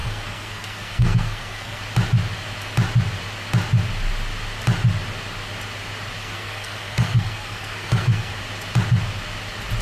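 Soft clicks at a computer as charts are stepped through, coming in quick pairs: about eight pairs spaced roughly a second apart. A steady low hum runs underneath.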